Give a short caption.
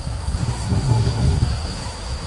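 A steady, high-pitched insect chirring runs throughout.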